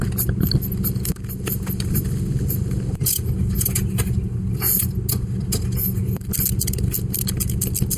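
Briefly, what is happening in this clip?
Hand wrench on the bolts holding a rear CV axle to the differential flange.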